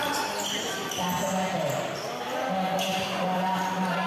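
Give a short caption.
A basketball dribbled and bouncing on a concrete court, over players and onlookers calling out, with a low hum that comes and goes.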